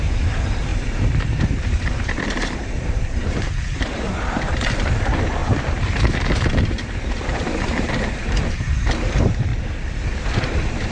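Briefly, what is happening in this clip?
Mountain bike descending a dirt trail: tyres rumbling over the dirt and wind buffeting the camera microphone, with occasional knocks as the bike hits bumps.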